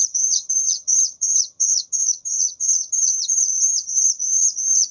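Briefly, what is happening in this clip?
Ciung batu (whistling thrush) nestlings begging for food.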